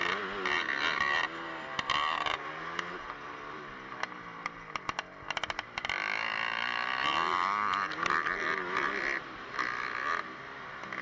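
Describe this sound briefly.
Yamaha WR250F dirt bike's single-cylinder four-stroke engine revving up and dropping back again and again as it is ridden hard round a motocross track, with frequent sharp knocks and clatter over the engine.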